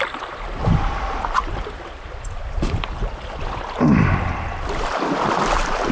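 A canoe moving through a shallow gravel creek: water rippling around the hull, with low wind rumble on the microphone. There are a few knocks, and a heavy thump about four seconds in is the loudest sound.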